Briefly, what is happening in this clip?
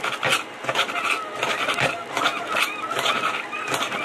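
A kitchen knife chopping a rolled bundle of collard green leaves on a cutting board.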